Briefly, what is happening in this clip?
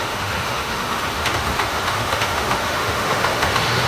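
OO gauge model train, a locomotive hauling coaches, running along the layout's track with a steady whirring hiss from its motor and wheels, growing louder as it approaches, with a few faint clicks.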